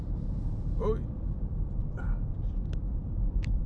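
Steady low road and engine rumble heard inside a moving car's cabin, with a few light clicks of handling as the camera is turned around in its mount.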